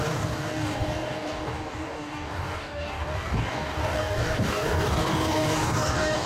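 Heavy-equipment diesel engine running, with a steady whine over the engine rumble and two short clunks in the middle; it grows louder in the second half.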